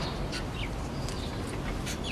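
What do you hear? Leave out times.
Aviary birds chirping: many short, high chirps and quick falling calls scattered throughout.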